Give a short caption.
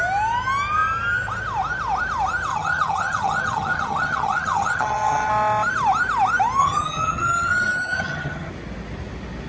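Fire engine sirens: slow rising-and-falling wails.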